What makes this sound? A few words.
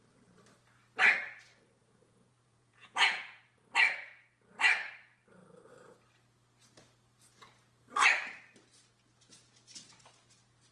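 dog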